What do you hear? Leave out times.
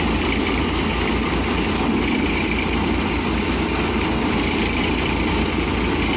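Tractor-driven Dashmesh paddy thresher running steadily as paddy bundles are fed through it, with the Massey Ferguson tractor's engine running underneath as a low, even pulsing.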